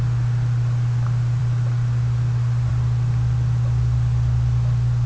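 Steady low hum with a faint hiss over it: the background noise of the recording setup.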